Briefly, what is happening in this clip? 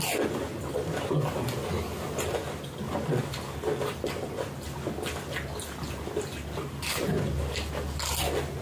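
Crisp pani puri (golgappa) shells crunching as they are cracked and bitten, with soft chewing in between.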